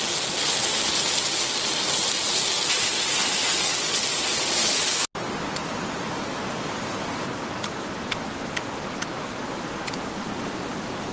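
Chicken heads sizzling on a hot stone over a wood fire: a loud, steady hiss. After a sudden break about five seconds in, a quieter steady hiss with a few sharp clicks, then short crackly bursts near the end as a roasted chicken head is chewed.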